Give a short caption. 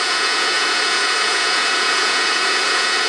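Hoover Junior 119 upright vacuum cleaner's motor and fan running with a steady high whine, no belt on the brush roll, on its first run after long disuse and running well.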